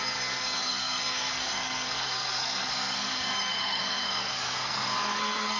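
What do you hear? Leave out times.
Two-spindle CNC wood shaper (toupie) running, its high-speed spindles whining steadily while the cutters machine a wooden workpiece. A lower hum swells and fades several times.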